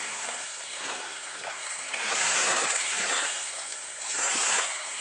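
Small waves washing in over a pebbly shore, the rush of water swelling and easing about every two seconds as each wave breaks.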